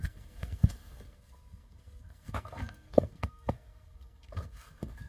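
Rocks knocking and thudding against one another as they are lifted and set down, a handful of irregular knocks, the loudest about three seconds in.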